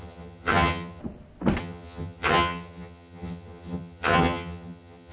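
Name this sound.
machine frame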